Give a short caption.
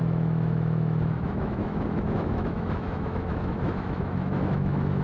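Yamaha Lagenda 115 FI motorcycle's single-cylinder four-stroke engine running under way, over steady wind and road noise.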